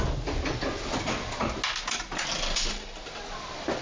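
Commuter train coming to rest at an underground platform, its rumble dying away in the first second and a half. Then a quick series of sharp clunks and knocks as the sliding doors open and people step off, with one more knock near the end.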